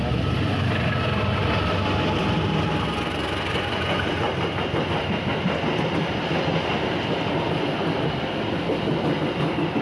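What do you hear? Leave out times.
A diesel-hauled passenger train running through a station.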